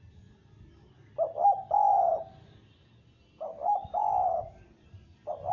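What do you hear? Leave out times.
Spotted dove (Javanese derkuku) cooing over and over.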